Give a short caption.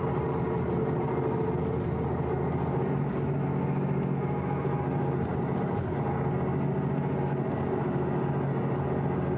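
Car engine droning at a steady highway cruise, with no change in pitch.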